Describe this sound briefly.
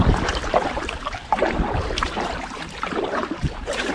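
Canoe paddling on a slow stream: irregular splashing and trickling of water from the paddle strokes.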